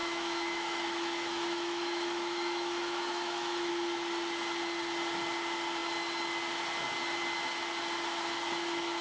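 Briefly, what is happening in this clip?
Wet/dry shop vacuum running steadily, its motor giving an even hum with a constant pitch, as its floor squeegee nozzle sucks up standing sewage floodwater from a hardwood floor.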